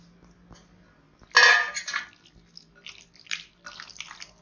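Marinated chicken pieces being dropped into a thick batter and worked by hand, with wet squelching and splatting sounds. The loudest splat comes about one and a half seconds in, followed by smaller squishes as the pieces are mixed.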